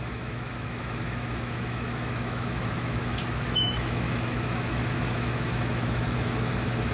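Room air conditioner running with a steady hum. A brief high ping sounds once about three and a half seconds in.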